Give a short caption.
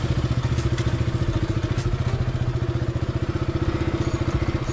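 KTM Duke 200's single-cylinder four-stroke engine running under way. The engine note is steady.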